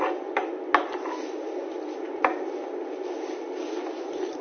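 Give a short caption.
Cooked crab and shrimp shells being cracked and peeled by hand and eaten: scattered sharp cracks and crackles.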